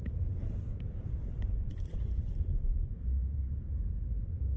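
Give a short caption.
Steady low rumble of wind buffeting the microphone.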